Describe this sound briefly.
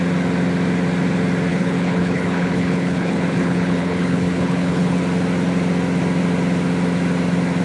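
Diamond DA20 light aircraft's four-cylinder piston engine and propeller running at a steady cruise setting: an unchanging drone with a low hum and a rushing hiss of airflow.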